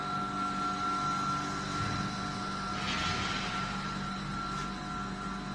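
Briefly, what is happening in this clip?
PVC spike-back anti-slip mat production line running: a steady mechanical hum with a constant high whine from its motors and rollers.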